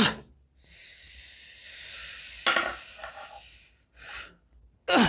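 A person's short, loud vocal cry falling steeply in pitch, then a breathy hiss lasting about three seconds, then a second falling cry near the end.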